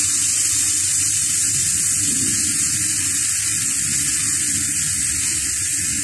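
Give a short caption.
Baking soda and vinegar fizzing in a glass bottle.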